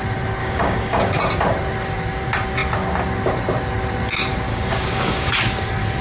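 Scattered light clicks and taps of a hand tool on the bolts of a CNC router's mount as they are tightened snug, with a sharper click about four seconds in.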